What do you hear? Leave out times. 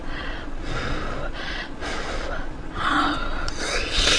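Close-miked eating sounds: a woman chewing a spoonful of food.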